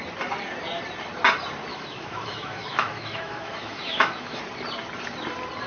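A chicken clucking in the background: a handful of short, separate clucks spaced a second or so apart.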